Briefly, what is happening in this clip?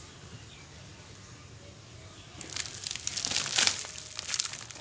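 Dry cement and sand chunks crumbled by hand, with grit and powder crackling and pattering onto a plastic colander.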